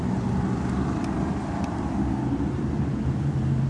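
Engines of a pack of dirt-track race cars running together, a steady loud engine drone.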